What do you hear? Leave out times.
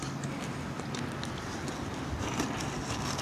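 Scattered light scrapes and clicks of hand tools being handled on a roof membrane, over a faint steady low hum.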